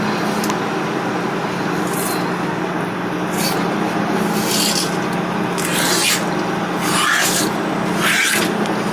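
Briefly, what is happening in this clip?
Wet rubbing and rasping swishes of hands peeling the skin off a raw cuttlefish mantle on a plastic cutting board: a few short swishes.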